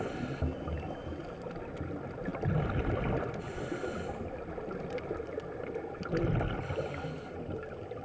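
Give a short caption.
Scuba regulator breathing heard underwater.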